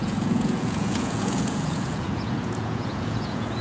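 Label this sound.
outdoor ambience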